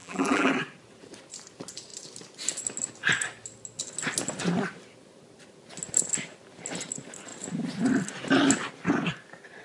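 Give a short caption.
A small Chiweenie and a rat terrier/Chihuahua mix play-fighting, with play growls and the scuffle of paws and bodies on bedding coming in irregular bursts.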